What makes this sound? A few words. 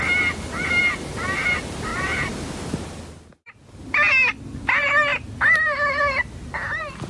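predator call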